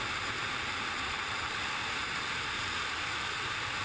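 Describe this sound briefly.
Wind rushing over a helmet-mounted camera in wingsuit BASE flight.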